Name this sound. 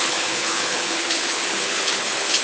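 spray gun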